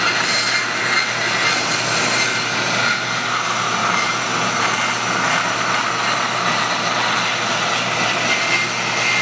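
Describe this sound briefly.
Band saw running steadily, its blade cutting through a slab of cast clear epoxy resin with bubble wrap embedded in it: a constant motor hum under the hiss of the blade in the resin.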